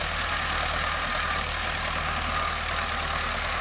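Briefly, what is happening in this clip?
Vladimir T-28 tractor with a T-40 diesel engine running steadily under load while pulling a GVK-6 hay tedder.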